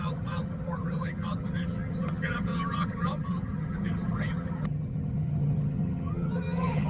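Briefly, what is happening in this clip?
A man talking over the steady engine and road drone inside the cabin of a 1972 Mazda RX-2 with a swapped Gen V L83 5.3-litre V8, cruising at highway speed.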